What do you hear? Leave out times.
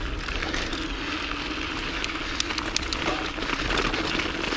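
Mountain bike rolling over a hard dirt trail, heard from the handlebars: steady tyre rumble and wind noise.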